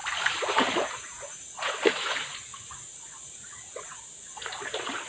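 Water splashing in three bursts, at the start, about two seconds in and near the end, as a hooked softshell turtle thrashes at the surface against the line, fighting hard.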